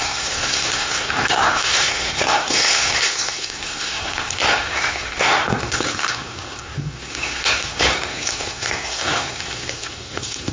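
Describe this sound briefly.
Hands kneading and folding white slime packed with foam beads and sequins, giving a dense run of crackling, crunching clicks.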